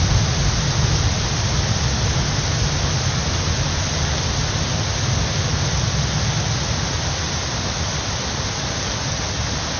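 Steady hiss of summer rain falling on a park's grass, paths and trees, with a low rumble underneath; slightly louder at the start, then even.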